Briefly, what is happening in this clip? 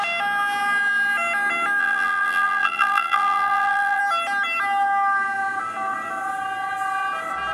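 Italian fire engine siren sounding loud and steady, with brief breaks in its tones.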